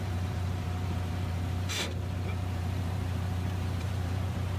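Engine of a 2½-ton military 'deuce' truck running steadily at a fast idle. A brief sharp noise cuts across it about two seconds in.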